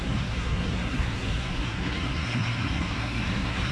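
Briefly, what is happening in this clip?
Heavy ocean surf breaking.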